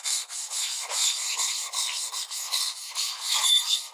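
A marker scribbling across paper in quick, scratchy strokes, a few a second: the sound of drawing.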